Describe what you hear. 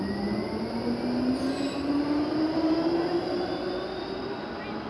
Soundscapes > Urban
tram moving near station
rail, tram, tramway